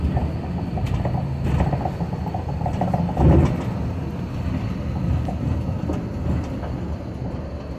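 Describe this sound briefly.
Tour bus running, heard from inside the cabin: a steady low engine and road rumble.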